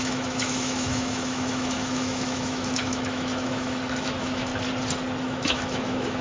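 Chicken thighs and green onions sizzling on an IH cooker's grill tray over a steady electric fan hum, with a few light clicks of chopsticks.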